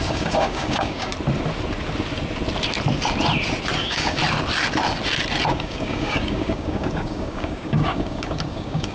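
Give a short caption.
Knife cutting fish fillets on a wooden cutting board.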